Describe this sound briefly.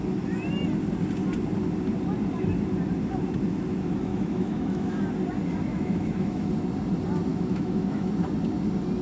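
Steady cabin noise of a Boeing 757 taxiing, heard from inside the cabin: the jet engines at idle give a constant low hum with a few steady tones in it.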